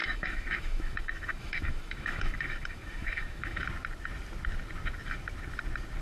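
Boots crunching through snow, short irregular crunches a few per second, over a steady low rumble.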